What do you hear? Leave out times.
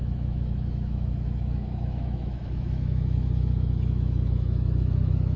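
Hyundai i30 N's turbocharged four-cylinder engine idling steadily, heard from inside the cabin.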